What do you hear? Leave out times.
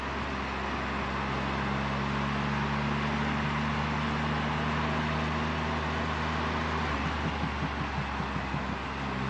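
Triumph Rocket 3 R's 2.5-litre inline-three engine running at highway speed.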